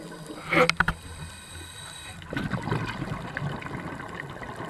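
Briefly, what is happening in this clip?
Scuba diver breathing through a regulator underwater: inhalations with a thin high hiss alternate with the rush of exhaled bubbles, over a few breath cycles.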